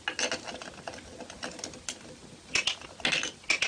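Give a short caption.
Small metal coins clicking and clinking against a wooden table and a small wooden chest as a parrotlet handles them with its beak.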